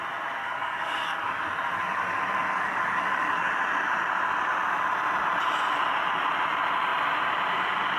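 HO scale model ballast hopper cars rolling along the track on a curve: a steady rolling noise of many small metal wheelsets on the rails, growing slightly louder, with a few faint ticks.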